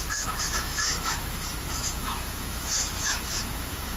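Marker pen writing on a whiteboard: a string of faint, short, high-pitched squeaks and strokes as words and a number are written.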